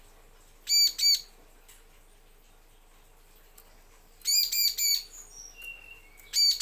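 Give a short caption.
Bar-winged prinia (ciblek) calling in short bursts of two to four sharp, high notes, several times, with a few softer, falling chirps between them.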